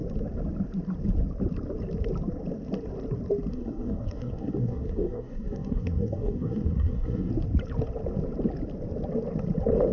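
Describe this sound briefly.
Underwater ambience heard through a GoPro Hero6's microphone just below the surface: a muffled, rumbling wash of moving water that swells and ebbs, with scattered faint ticks.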